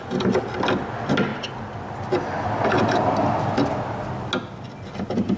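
Metal clicks and knocks of an open-end wrench and fingers on a steel brake line nut as it is threaded into a new rubber brake hose fitting and tightened, with a longer scraping rub in the middle.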